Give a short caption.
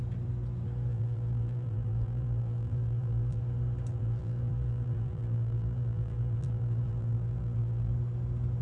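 Steady low hum of a running HVAC air handler. Scattered light clicks and rustles come from electrical tape being pulled and pressed onto a power cord.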